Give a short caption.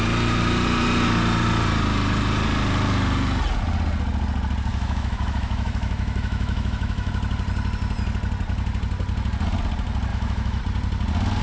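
CF Moto 850XC ATV's V-twin engine running as the quad is ridden.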